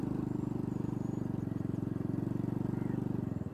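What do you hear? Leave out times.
Motorcycle engine running steadily under way.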